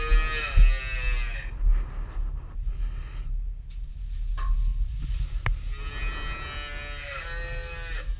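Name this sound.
calf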